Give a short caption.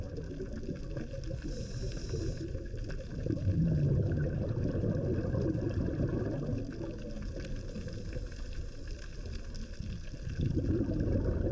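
Scuba diver breathing through a regulator, heard underwater.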